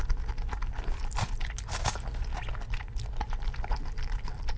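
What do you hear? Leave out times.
Close-up chewing and biting of food, with a handful of short crunchy bites scattered through, over a steady low hum.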